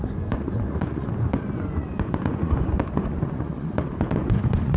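Aerial fireworks going off: a dozen or more sharp bangs at irregular intervals over a steady low background rumble, coming thicker and louder in the last second or so.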